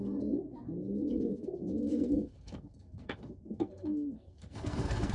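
Domestic pigeon cooing: two drawn-out low coos, then a few short ones. Near the end a rough rushing noise takes over.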